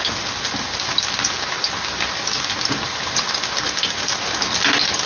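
Kimchi pancake frying in oil in a pan: faint sizzling with scattered little crackles and pops, and a louder crackle about five seconds in.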